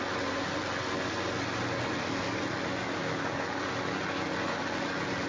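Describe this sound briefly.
MD 500-type light turbine helicopter flying and hovering steadily, its rotor and engine making a constant drone with a fixed pitch.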